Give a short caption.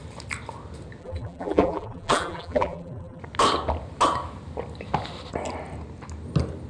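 Close-miked eating sounds: wet chewing and mouth smacks of rice and spicy meatballs in sauce, eaten by hand.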